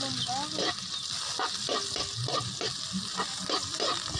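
Ginger, garlic and onion sizzling in hot oil in a metal wok as a metal spoon stirs them, scraping and clinking against the pan in repeated short strokes.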